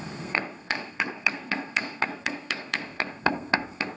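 A hammer tapping again and again on stone paving tile: a quick, even run of sharp taps, about four a second, starting about half a second in.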